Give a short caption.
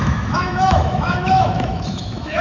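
Basketball being dribbled on a hardwood gym floor, low thuds repeating under a crowd of spectators' and players' voices echoing in the hall.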